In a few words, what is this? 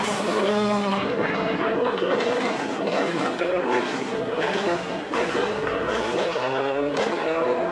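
race car engine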